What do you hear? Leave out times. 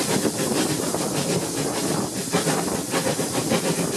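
Steam locomotive hauling its train at speed: a steady hiss of steam with the clatter of wheels on the rails, heard from a coach window just behind the engine.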